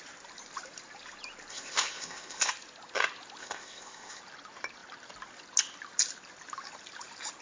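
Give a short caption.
Wet mouth sounds of eating steamed chicken feet: scattered lip smacks, sucking and chewing clicks.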